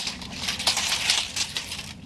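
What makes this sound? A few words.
tools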